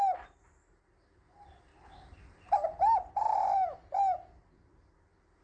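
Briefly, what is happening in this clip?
Spotted dove cooing.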